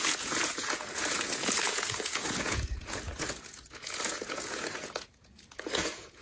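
Plastic mailer bag and bubble wrap crinkling and rustling as they are unwrapped by hand, in irregular bursts that thin out near the end.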